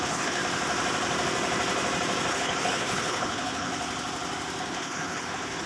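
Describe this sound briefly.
Yanmar TF105R single-cylinder diesel engine running steadily, belt-driving a two-cylinder V-type air compressor pump that is pumping up its 250-litre tank on a test run.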